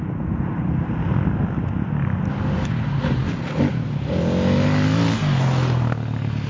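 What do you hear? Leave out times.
Dual-sport dirt bike engines working up an off-road hill climb, with one bike revving.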